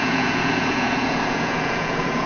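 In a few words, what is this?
drill press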